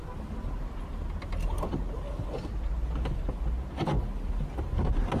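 Steady low rumble of a car driving in traffic, heard inside the cabin, with a few sharp clicks or knocks. The loudest click comes about four seconds in and another just over a second later.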